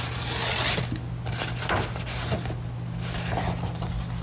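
A sheet of paper sliding and rustling: a dry hiss for about a second, then a sharp tap near two seconds in and a few faint ticks.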